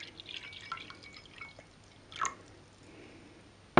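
Water poured from a plastic measuring jug into a glass tumbler, heard faintly as trickling and dripping, with one slightly louder drip about two and a half seconds in.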